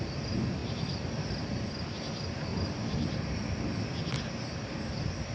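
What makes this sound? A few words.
insects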